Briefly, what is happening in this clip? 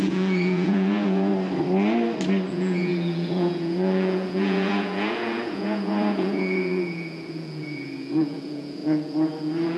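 Rally car on a special stage, first heard in the distance, its engine note rising and falling again and again as it drives the lane.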